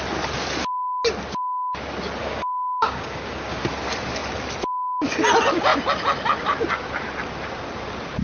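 Censor bleeps: a steady single-pitch beep blanks out swearing five times in quick succession, with splashing and running river water between them, then excited voices. Near the end a steady engine hum cuts in.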